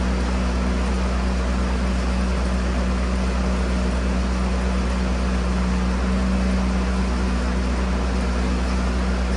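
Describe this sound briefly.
A steady low machine hum.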